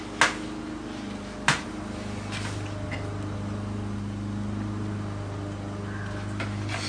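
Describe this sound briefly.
A handful of light, sharp clicks or taps spread through the quiet.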